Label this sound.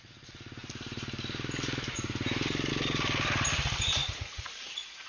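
motorcycle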